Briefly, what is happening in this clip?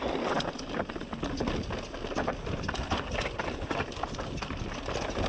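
Mountain bike riding down a rocky trail: tyres rolling over dirt and sharp stones, with frequent knocks and rattles from the bike, and wind on the microphone.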